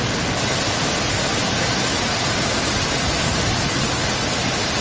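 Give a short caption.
Waterfall spilling in several streams over rock steps into a pool: a steady, unbroken rush of falling water.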